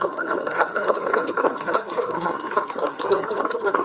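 Small electric motors and plastic gears of LEGO robots whirring, with a fast run of fine clicks and a steady whine, over faint background voices.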